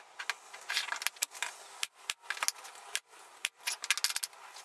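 Scattered light clicks, taps and rattles of plywood pieces being handled and set in place on a workbench.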